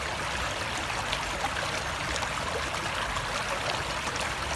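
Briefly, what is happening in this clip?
Running water, a steady trickling rush with small splashing ticks scattered through it.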